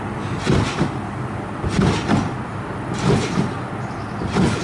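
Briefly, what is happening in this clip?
Person bouncing on a backyard trampoline.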